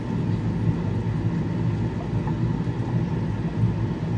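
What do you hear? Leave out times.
Steady hum of fish-room aquarium equipment, a low mechanical drone with a few even tones under a hiss of moving air and water.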